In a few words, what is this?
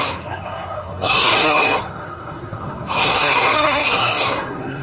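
goat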